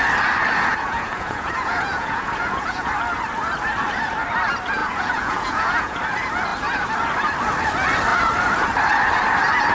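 A vast flock of snow geese calling all at once as it flushes into the air in alarm: a dense, unbroken chorus of honking, swelling a little about nine seconds in.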